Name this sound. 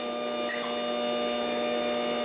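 metal shear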